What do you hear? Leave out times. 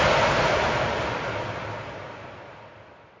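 A cinematic trailer impact hit.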